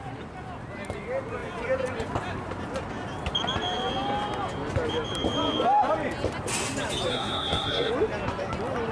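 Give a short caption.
Players and coaches talking and calling out on the sideline, with four short, steady referee whistle blasts.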